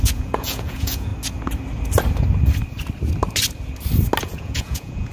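Tennis serve: a sharp racket-on-ball crack right at the start, then several more racket hits of the rally a second or two apart, with short scuffs of tennis shoes on the hard court. Wind rumbles on the microphone underneath.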